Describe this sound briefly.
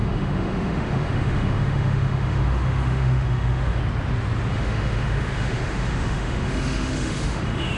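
Steady road and traffic noise of a car driving along a multi-lane expressway, with other vehicles passing.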